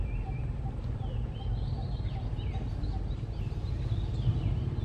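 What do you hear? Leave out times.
Small birds chirping in short, high notes that slide downward, over a steady low outdoor rumble.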